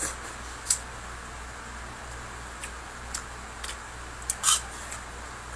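A person eating instant noodles with a spoon and fork: scattered sharp clicks of the utensils on the plate, with a slurp of noodles right at the start. A steady low hum runs underneath.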